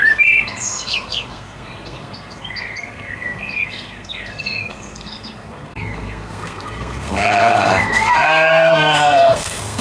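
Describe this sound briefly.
Sheep bleating a few times in quavering calls, between stretches of loud rustling as hay is pulled from a round bale and stuffed into a feed sack.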